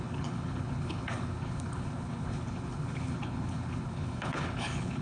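A person chewing fried oysters, with a few short clicks, the loudest about four and a half seconds in, over a low steady hum.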